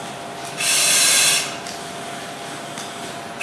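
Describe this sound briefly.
Firefighter breathing on an SCBA facepiece and regulator.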